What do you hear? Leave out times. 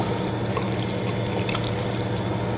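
Water running steadily from a tap onto a foot being washed and rubbed by hand over a basin.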